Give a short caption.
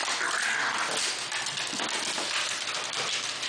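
Pugs' claws clicking on a hardwood floor in quick, irregular ticks as they scuffle and trot about.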